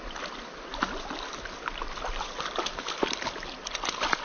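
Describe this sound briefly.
Hooked trout splashing and thrashing at the surface of a shallow stream pool while being played toward the net.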